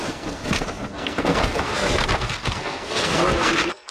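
Mountain bike clattering over rock and dirt trail: a dense, irregular run of knocks, rattles and tyre scraping that stops suddenly near the end.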